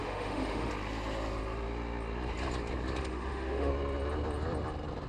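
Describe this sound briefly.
Yamaha TDR 125's two-stroke single-cylinder engine running under riding load, its revs rising and falling with the throttle.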